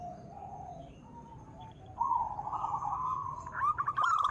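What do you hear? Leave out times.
Several zebra doves (perkutut) cooing in turn.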